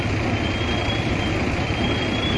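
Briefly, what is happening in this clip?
Fire truck engine running steadily, as a Scania pumper does while driving its pump to supply charged hose lines.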